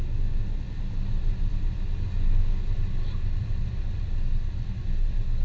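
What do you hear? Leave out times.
Chevrolet Camaro's engine running at parking-lot speed, heard from a camera mounted outside on the car as a deep, uneven low sound.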